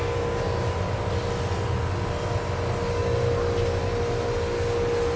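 Steady low drone of the car ferry's engines and machinery, heard inside the passenger deck: a constant rumble with a steady hum on top.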